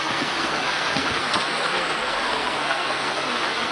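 Steady rushing of a stream flowing over rocks, with faint voices of people nearby.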